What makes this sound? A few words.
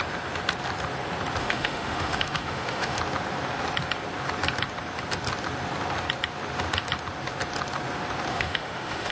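model train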